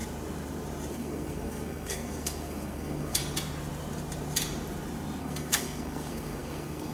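Small kitchen knife cutting strips of peel from a lime: several crisp clicks of the blade through the rind, over a faint steady low hum.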